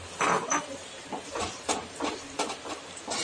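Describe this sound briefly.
Wooden spatula knocking and scraping against a cooking pot while a thin, watery gravy is stirred: a string of light, irregular clicks.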